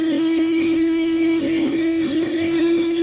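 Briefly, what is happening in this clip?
Shop vacuum cleaning steel milling chips off a machine table.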